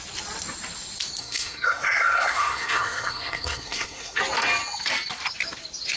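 A rooster crowing once in the distance, one call of about a second starting a little after one and a half seconds in, with a few sharp clicks and knocks, the loudest pair about four and a half seconds in.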